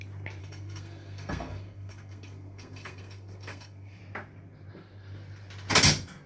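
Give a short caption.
A 1973 passenger elevator running with a steady low hum and scattered clicks and knocks.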